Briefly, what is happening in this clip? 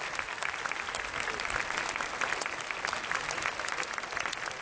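Stadium crowd applauding: many hands clapping steadily, with sharp nearby claps standing out from the spread-out clapping of the stands.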